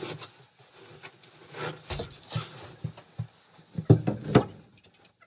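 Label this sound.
tool scraping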